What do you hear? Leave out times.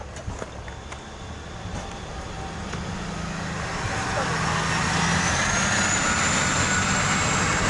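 A two-car NSW TrainLink Endeavour diesel railcar set passes on the line and runs away into the distance. Its low engine rumble and wheel noise build up.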